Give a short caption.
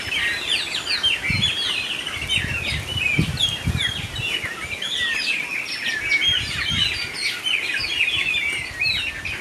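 Many small birds chirping and singing at once, a dense chorus of short, overlapping high calls, with intermittent low rumbles on the microphone.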